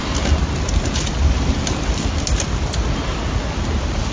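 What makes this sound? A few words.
dove nest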